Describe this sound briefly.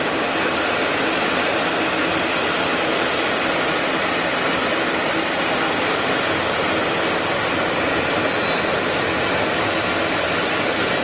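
Steady rushing noise of an aircraft in flight heard from on board, an even roaring hiss that does not change.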